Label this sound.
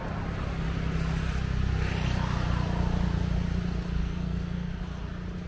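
engine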